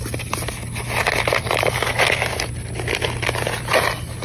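Crinkling and rustling of a seed packet being handled as seeds are taken out, a run of short irregular crackles.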